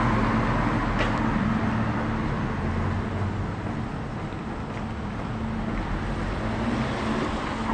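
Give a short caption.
A car passing along the street.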